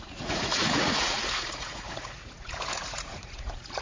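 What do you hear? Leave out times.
Carp splashing and thrashing in shallow pond water as they are tipped from sacks at the bank.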